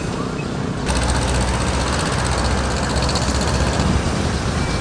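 Road traffic noise: a steady vehicle rumble that grows louder about a second in.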